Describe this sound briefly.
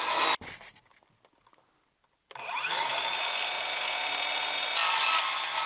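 Power circular saw ripping a sheet of plywood in two cuts.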